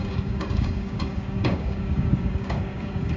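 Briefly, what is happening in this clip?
An engine or motor running steadily with an even hum, with scattered clicks and knocks over it.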